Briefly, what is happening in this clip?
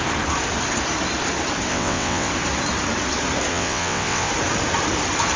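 Rain falling steadily: a constant hiss with scattered sharp ticks of drops striking.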